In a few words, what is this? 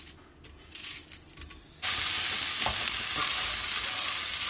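stand mixer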